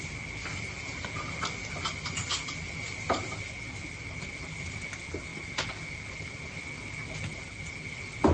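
Hands sorting through a pile of wet mangrove leaves and live catch on a concrete floor: soft rustling with scattered small clicks and taps, and a couple of louder knocks, one about three and a half seconds in and one near the end. A steady high-pitched whine runs underneath.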